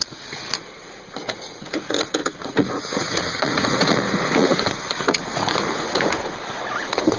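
Handling noise from a camera being moved about: irregular clicks and rubbing, busier and louder through the second half.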